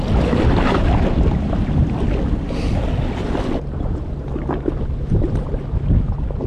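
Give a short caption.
Wind buffeting the microphone over a choppy sea.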